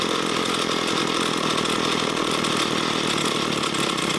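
Ryobi ES30 string trimmer's small two-stroke engine idling steadily while its idle speed is being turned down with a screwdriver.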